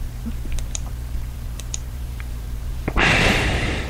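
A few faint clicks, some in pairs, over a low steady hum, then about three seconds in a loud breathy exhale into the microphone that fades out.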